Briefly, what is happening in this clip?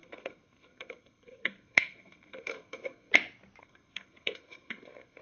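Irregular sharp plastic clicks and taps as the clear dust bin of an Ultenic U12 Vesla cordless stick vacuum is opened and handled.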